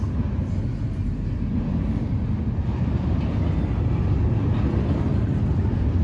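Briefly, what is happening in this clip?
Double-stack intermodal container well cars rolling past close by: a loud, steady rumble of steel wheels on rail with a continuous clickety-clack of wheels clattering over the track.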